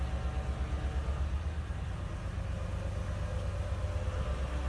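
Twin diesel engines of a BelAZ 75710 mining dump truck running as it rolls slowly forward: a steady, deep engine rumble.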